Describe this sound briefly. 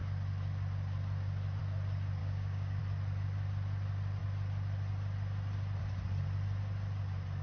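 1934 Packard Eight's straight-eight engine on a cold start.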